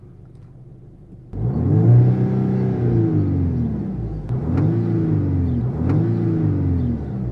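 Volkswagen Scirocco R's turbocharged 2.0-litre four-cylinder engine revved three times while standing, the pitch rising and falling each time. The first rev starts abruptly and is the longest, followed by two shorter blips.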